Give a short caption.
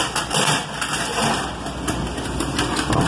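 Handling noise: small metal stove parts knocked and set down on a workbench.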